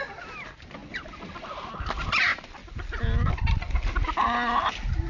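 Gamefowl hens and a rooster clucking, with one short loud call about two seconds in.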